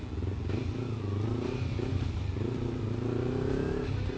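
Kawasaki Ninja motorcycle engine running at low revs while the bike rolls slowly along, its pitch wavering a little up and down.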